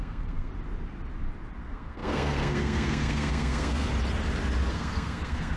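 A low rumble, then, about two seconds in, a Mercedes Sprinter 316 CDI pickup's four-cylinder diesel engine and tyres as the truck drives past at steady speed.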